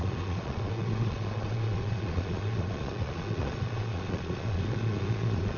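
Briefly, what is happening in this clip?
Cummins QSB 6.7 inline-six turbo diesel of a 9 m speedboat running steadily at high speed, with rushing wind and spray.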